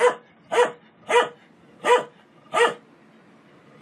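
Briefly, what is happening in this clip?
A dog barking at a running front-loading washing machine: about ten sharp, mid-pitched barks in quick succession.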